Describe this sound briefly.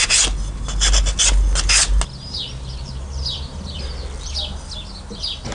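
Hand sanding.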